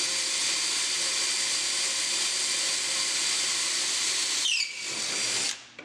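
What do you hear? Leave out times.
DeWalt cordless drill boring out rivet holes through a metal bulkhead brace plate. It runs in long, steady stretches with short pauses between holes.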